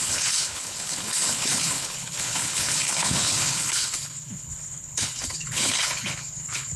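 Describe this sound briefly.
Pole-mounted palm-harvesting sickle (egrek) working among oil palm fronds.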